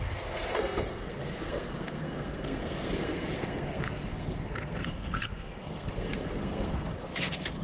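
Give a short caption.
Wind buffeting the microphone over sea water washing at the shore.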